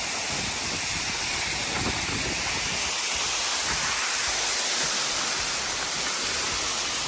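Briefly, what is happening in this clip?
Waterfall pouring down a rock face close by: a steady, dense rush of falling water.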